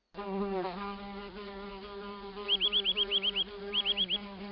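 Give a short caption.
A flying insect buzzing steadily, its pitch wavering slightly.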